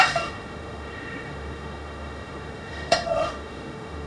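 A spoon clinking against a plate as chicken pieces are put onto a roti: two short clinks about three seconds apart, then a sharp tap near the end.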